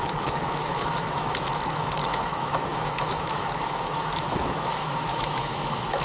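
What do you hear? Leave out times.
Road bicycle rolling at speed: steady tyre and road noise with frequent sharp rattles and clicks from the bike.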